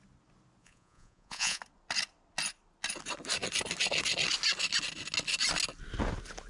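A hatchet striking wood: three separate chops, then a fast run of rasping, scraping strokes as the blade works the wood. Near the end come footsteps in snow.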